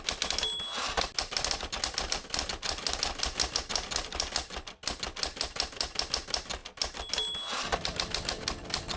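Typewriter typing rapidly, keys clacking in a quick run, with a short bell ding about half a second in and again about seven seconds in, each followed by a brief pause before the typing resumes.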